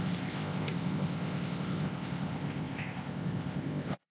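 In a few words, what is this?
engine hum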